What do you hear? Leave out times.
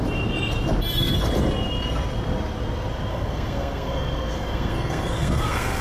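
Street traffic and road noise from a car driving slowly in city traffic: a steady low rumble of engines and tyres.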